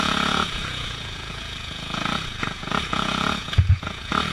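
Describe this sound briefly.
Dirt bike engine revving up and down again and again as the throttle is worked, heard from on board the bike, with several sharp knocks.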